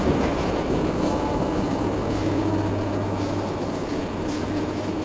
Charleroi, Belgique - Charleroi Waterloo metro station
Recording of the worrisome Waterloo tramway station in Charleroi. There's nearly nobody excerpt some beggars sleeping. Tramways make harsh sounds because the tracks are curve.
Charleroi, Belgium, 15 December 2018